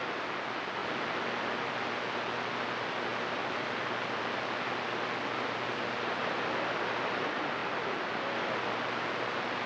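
CB radio receiver hiss: steady band static on an open channel between transmissions, with a faint low hum underneath.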